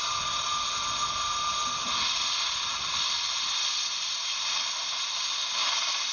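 Steam hissing steadily from the replica of Förstlingen, Sweden's first steam locomotive, with a thin high whistling tone for about the first two seconds.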